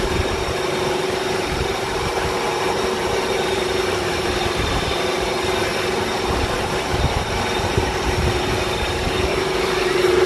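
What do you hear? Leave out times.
iRobot Roomba i7 robot vacuum running, its suction motor giving a steady whine over a noisy hum.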